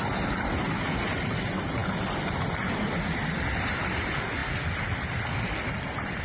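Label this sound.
wind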